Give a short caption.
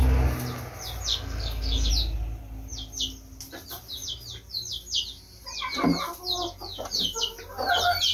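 Juvenile peafowl peeping: rapid, high, downward-sliding chirps repeat all through.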